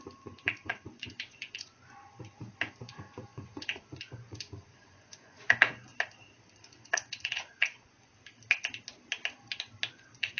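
Fenugreek seeds crackling as they fry in hot oil in a clay pot: irregular sharp pops, a few a second, the loudest about five and a half seconds in.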